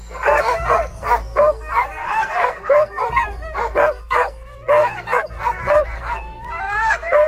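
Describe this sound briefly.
A chorus of many harnessed sled dogs yipping, whining and howling, their wavering calls overlapping without a break: the eager din of a dog team hooked up and waiting to run.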